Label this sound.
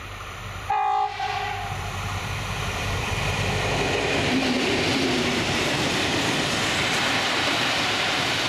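freight train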